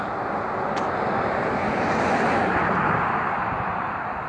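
A passing vehicle: a rushing noise that swells over about two seconds and fades away near the end.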